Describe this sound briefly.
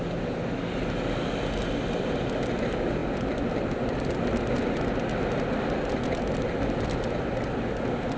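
Steady road and engine noise heard inside a moving car's cabin.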